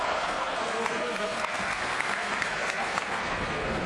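Spectators applauding, a dense patter of clapping, with voices shouting over it during a boxing bout.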